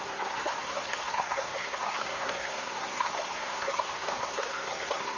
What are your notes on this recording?
On a short hike around the Mt Greylock Summit, I stopped at a little brook and made this recording, using my trusty Olympus LS-10S